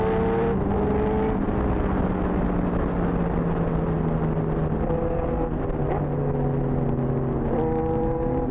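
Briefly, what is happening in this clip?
Suzuki Hayabusa's inline-four engine running under way. The revs climb slowly and drop back several times as it shifts gear.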